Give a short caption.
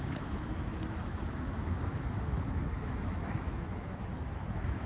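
Steady low rumble of outdoor background noise.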